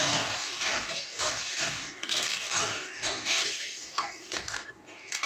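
Stainless steel plate and cookware being handled, clinking and scraping, with a few sharp clinks near the end.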